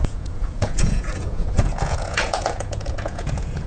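Hands handling a computer motherboard and its power supply on a workbench: a scatter of small clicks, taps and knocks of circuit board and metal case against the table, the sharpest about one and a half seconds in.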